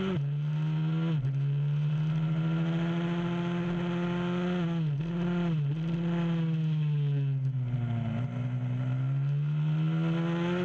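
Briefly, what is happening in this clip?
125cc supermoto pit bike engine at full load on track: the pitch climbs and drops sharply at each gear change, several times over, and falls away as it slows for corners before climbing again.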